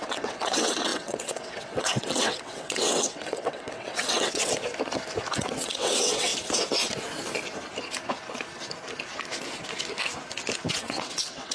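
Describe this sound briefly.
Close-miked eating of a spicy braised sheep's head: meat torn from the head by hand and chewed, with many short irregular clicks and crackles of mouth and chewing.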